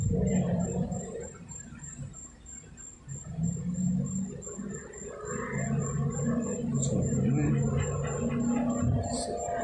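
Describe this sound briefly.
A coin scratching the latex coating off a scratch-off lottery ticket in short, repeated strokes.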